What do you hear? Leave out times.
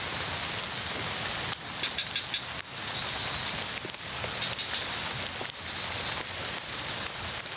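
Steady rain falling in a forest, with high, rapidly pulsed frog calls coming and going over the rain.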